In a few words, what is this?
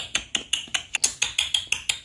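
mouth smacking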